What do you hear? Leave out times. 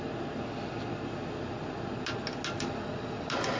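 Steady whir of a workshop exhaust fan.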